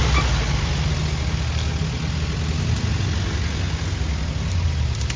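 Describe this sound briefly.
Engine of an off-road vehicle running steadily at low revs.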